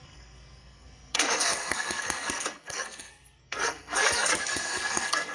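Riding lawn mower engine cranked twice on its electric starter, each attempt lasting about a second and a half and stopping abruptly without the engine catching: a no-start with compression, spark and fuel present, which the owner puts down to the valves.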